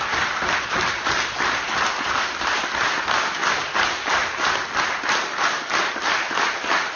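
Audience applauding, the clapping settling into a steady unison rhythm of about three claps a second.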